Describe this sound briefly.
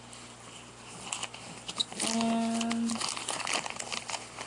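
Comic books being handled and shuffled: paper and glossy covers crinkling.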